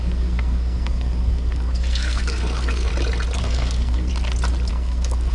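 Marinade pouring and trickling out of a zip-lock bag of sliced sheepshead as it is drained, heaviest for a couple of seconds about two seconds in. A steady low hum runs underneath.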